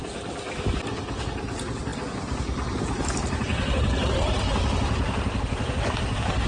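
Motorcycle engine running at low speed, a fast low pulsing beat that grows louder from about three seconds in.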